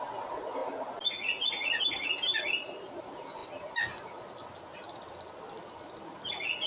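A songbird singing two short phrases of quick repeated falling notes, a few seconds apart. Between the phrases comes a single sharp click, the loudest sound.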